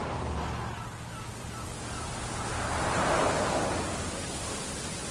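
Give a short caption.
A car driving past.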